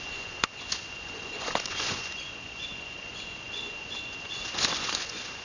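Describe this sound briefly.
Rustling and crunching of forest undergrowth, in several short irregular bouts.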